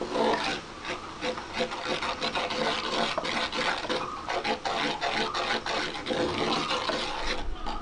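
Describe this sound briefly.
Gram-flour dough being mixed with food colour powder in a bowl: a continuous squelching, scraping rub with many small clicks.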